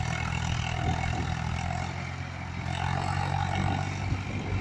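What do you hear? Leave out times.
Swaraj 744 tractor's diesel engine running steadily under heavy load as it pulls a trailer piled high with sugarcane.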